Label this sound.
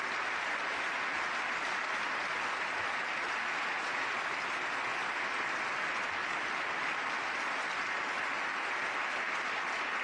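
applause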